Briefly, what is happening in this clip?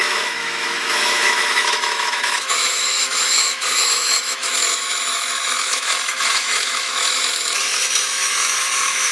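Wood lathe spinning a wooden blank while a hand-held turning chisel cuts into it: a steady scraping hiss of wood being shaved.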